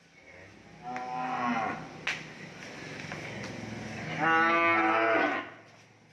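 Young cattle mooing twice: a shorter call about half a second in, then a louder, longer one near the end. There is a single sharp click between the two calls.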